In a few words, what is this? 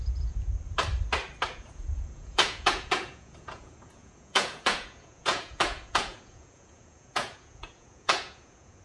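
bamboo knocking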